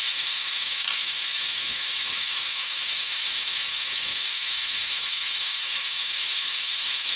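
Steady high hiss with faint constant whining tones, and one short click about half a second in.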